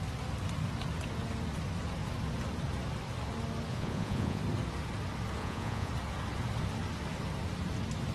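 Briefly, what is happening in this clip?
Steady rain falling during a thunderstorm, with a low, continuous rumble of thunder underneath and a few sharp ticks of drops.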